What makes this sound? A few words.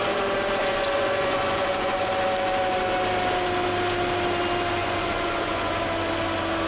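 tractor engine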